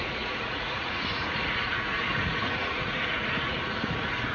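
Steam locomotive 71000 Duke of Gloucester, a BR Standard Class 8P, backing slowly onto its coaches: a steady loud hiss over low rumbling from the moving stock.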